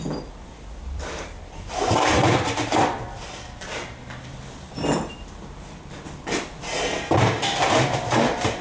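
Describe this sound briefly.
Firebricks being set into the bottom of a steel oil drum: clunks and clatter of brick on brick and against the drum, in three bursts, the drum ringing briefly after some knocks.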